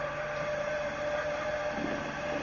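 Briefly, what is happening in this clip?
Bench milling machine running steadily with a center drill in the spindle, spotting a hole for a 6BA tapped hole in a small casting.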